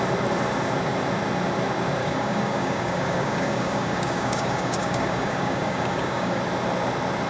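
Metal lathe running steadily, its tool cutting the edge of a spinning threaded steel part. A few short high ticks come a little past halfway.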